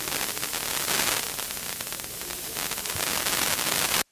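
Steady hiss of recording noise with no speech, which cuts off abruptly to dead silence near the end.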